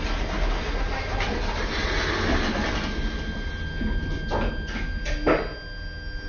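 KONE Monogoods goods lift: the car doors slide shut, then a steady whine from the lift's drive motor sets in over a low hum as the car starts moving. A few sharp clicks come about two thirds of the way through.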